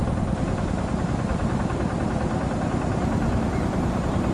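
Airbus A319 airliner's jet engines on short final for landing, a steady noise heard from the ground.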